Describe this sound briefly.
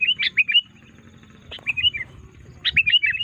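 Sooty-headed bulbul calling noisily.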